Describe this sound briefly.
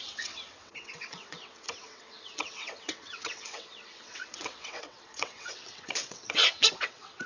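Kitchen knife chopping green chili peppers on a wooden cutting board: sharp taps at an uneven pace, coming in bursts, with chickens clucking in the background.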